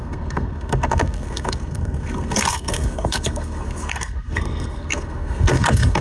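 The side-mounted exterior folding ladder of a Land Rover Defender 110 being unlatched and worked by hand: a series of sharp metallic clicks, clacks and short rattles. A cluster comes about a second in, a longer rattle follows a little later, and the loudest clack comes just before the end.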